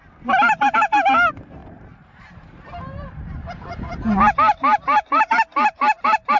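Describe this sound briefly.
Goose calling.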